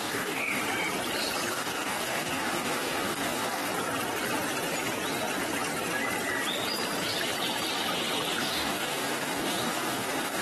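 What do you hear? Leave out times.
Steady trickling of a stream, with a few faint bird-like chirps now and then.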